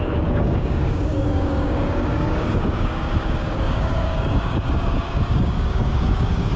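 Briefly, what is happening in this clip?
Electric dirt bike on the move: the motor's whine rises and falls in pitch with speed over a steady rumble of wind on the microphone.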